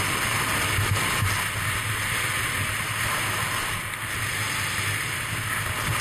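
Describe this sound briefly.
A snowboard sliding and carving over snow, a steady scraping hiss with wind buffeting the camera microphone, and a few sharp thumps as the board hits bumps.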